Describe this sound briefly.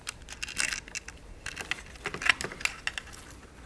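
Scattered light clicks, taps and rattles of plastic and metal parts being handled as the gauge cluster is lifted out of a Harley-Davidson touring bike's inner fairing.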